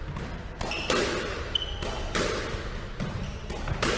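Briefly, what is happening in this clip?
Squash ball being hit with rackets and smacking off the court walls: about a dozen sharp, echoing impacts at irregular intervals, with a few short sneaker squeaks on the wooden floor.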